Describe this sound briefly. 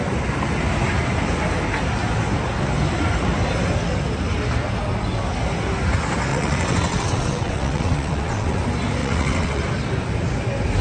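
City street ambience: steady traffic noise from passing vehicles.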